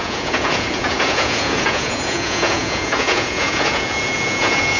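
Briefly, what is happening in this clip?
Freight train cars rolling past: a steady clatter and rumble of steel wheels over the rails.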